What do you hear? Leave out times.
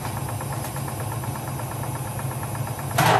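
Beko washing machine running with heavy bricks in its drum: a steady motor hum with faint ticks.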